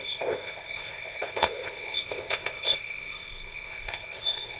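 Crickets trilling steadily, with a few sharp clicks and taps from hands handling the metal terminals and screws of a motor starter box.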